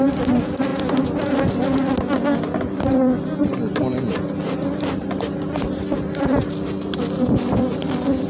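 A swarm of agitated, defensive honey bees buzzing around an opened hive: a steady drone with many sharp clicks scattered through it. The beekeeper takes the aggressive hive for Africanized.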